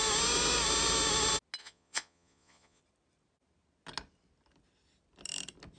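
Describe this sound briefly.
Small steel parts clicking and clinking as they are handled and fitted: a homemade rivet-nut setting tool, bolts, a rivet nut and a square steel tube.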